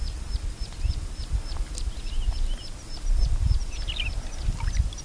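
A small bird calling a short, high, slightly falling note over and over, about three times a second, with a brief twitter a little after four seconds in. Under it runs a low rumble on the microphone, the loudest sound.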